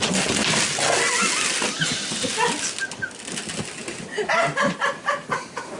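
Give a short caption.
Cocker spaniel barking.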